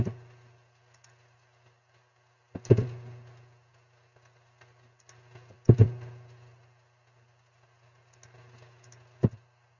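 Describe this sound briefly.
Computer mouse and keyboard clicks.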